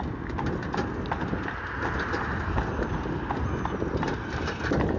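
Horse's hooves clip-clopping at a steady walk on the road while pulling a cart, over a steady low rumble.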